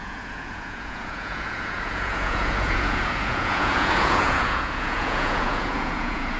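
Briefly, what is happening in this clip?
A car driving past on a road.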